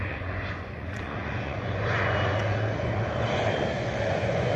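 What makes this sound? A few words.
airplane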